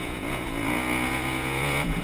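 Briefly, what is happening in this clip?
Off-road scramble motorcycles racing round a dirt course, their engines revving up and down as riders open and shut the throttle.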